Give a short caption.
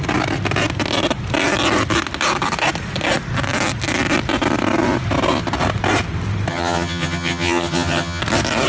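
Packing tape pulled off its roll in repeated rasping strips, with plastic snack bags crinkling as the tape is wrapped around them.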